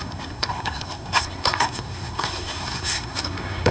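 Handling noise of a USB-C cable plug being fitted into the port on a Meta Quest 3 headset: light plastic rubbing and a few small clicks, the sharpest about one and a half seconds in.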